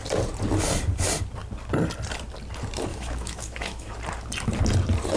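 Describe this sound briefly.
Close-miked eating: wet chewing and mouth sounds with scattered short clicks of utensils, over a steady low hum.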